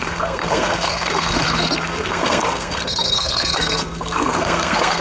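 Water sloshing and splashing as someone wades through a shallow muddy lagoon and sweeps an electrofishing rig through it. Under it runs a steady electric hum, and a high-pitched whine from the rig cuts in twice.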